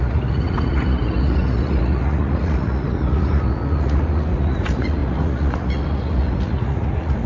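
Outdoor ambience: a steady low rumble, with a short wavering bird call about half a second in and a few faint clicks.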